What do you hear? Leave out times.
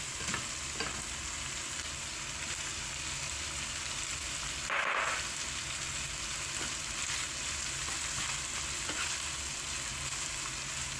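Corned beef, onion and diced potato frying with a steady sizzle in a nonstick pan, stirred with a plastic spatula that scrapes and taps against the pan now and then.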